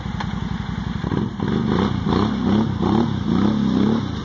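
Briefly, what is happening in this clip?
2008 Arctic Cat Thundercat 1000 ATV's V-twin engine revving up and down as it churns through a mud hole.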